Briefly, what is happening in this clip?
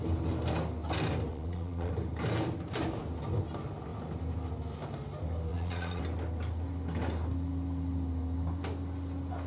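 Komatsu hydraulic excavator working limestone rock: its diesel engine hums steadily while the steel bucket scrapes and strikes the rock, giving repeated sharp knocks and clanks.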